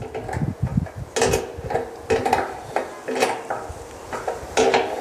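Stainless steel honey extractor parts being handled during assembly: a series of sharp metal clanks and knocks, each with a short ring, the loudest four about a second apart.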